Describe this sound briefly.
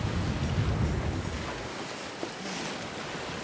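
Wind buffeting the microphone over the rush of waves along a sailboat's hull as it sails through choppy open sea.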